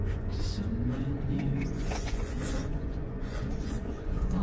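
Udon noodles being slurped and eaten with chopsticks, in a few short noisy slurps.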